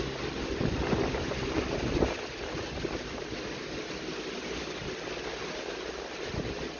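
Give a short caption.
Steady noise of rain and wind at an open railway platform.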